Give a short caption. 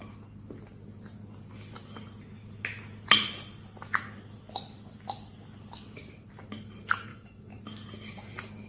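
Close-up mouth sounds of chewing and crunching fried bitter gourd (karela fry), wet and crackly.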